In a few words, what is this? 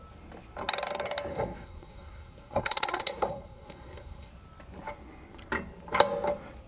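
ratchet wrench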